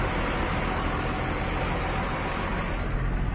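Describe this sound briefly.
A moving vehicle's road noise heard from inside: a steady engine rumble and a dense tyre hiss on wet road.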